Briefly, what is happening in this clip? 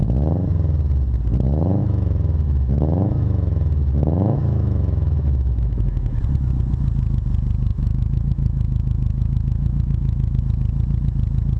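1998 Subaru Forester's swapped-in JDM STI turbocharged boxer four, heard at the tailpipe of a 3-inch catless turboback exhaust, revved in short throttle blips that rise and fall back quickly.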